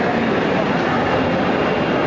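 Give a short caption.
Crowd hubbub: many overlapping voices over a steady, dense background noise, with no single voice standing out.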